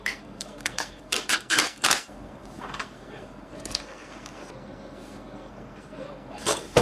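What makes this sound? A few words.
skate wheel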